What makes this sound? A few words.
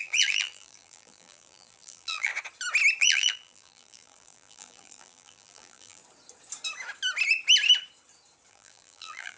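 cockatiel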